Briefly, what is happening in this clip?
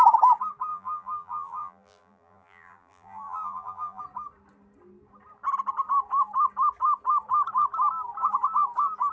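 Local-type zebra dove (perkutut) singing with a big voice.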